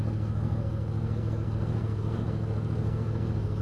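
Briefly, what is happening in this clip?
Drag racing car's engine idling steadily, heard from inside the cockpit.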